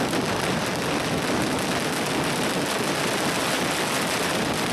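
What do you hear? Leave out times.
Mascletà firecrackers detonating in a dense, unbroken barrage, the blasts so close together that they merge into one continuous din. This is the ground-shaking terremoto finale of the display.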